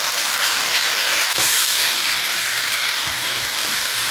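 Shrimp with garlic, onion and ginger sizzling in hot oil in a wok as a utensil stirs them, with one sharp click about one and a half seconds in.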